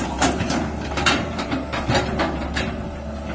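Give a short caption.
Caterpillar 320C excavator's diesel engine running steadily under hydraulic load while its bucket digs and trims a dirt canal bank.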